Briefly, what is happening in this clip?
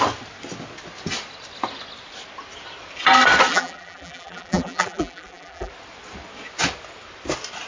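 Footsteps crunching and scraping over rocks and dry leaves as a person scrambles up a rocky slope, with scattered knocks.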